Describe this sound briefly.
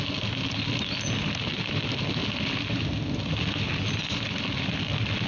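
Steady wind rumble on a moving action camera's microphone at about 17 km/h, with crackle and scattered small ticks from tyres rolling over a gravel path.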